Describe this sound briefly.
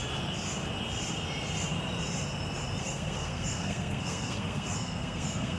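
Crickets chirping at night.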